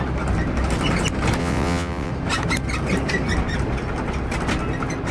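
A steady low rumble with many sharp, irregular clicks and rattles.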